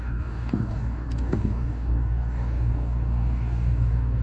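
A black drum drumming on a boat deck: a steady low hum, with two short louder knocks about a second and one and a half seconds in.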